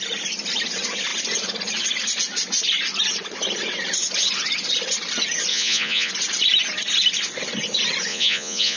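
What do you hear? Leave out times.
A flock of budgerigars chattering all at once: a dense, unbroken stream of high chirps, warbles and squeaks.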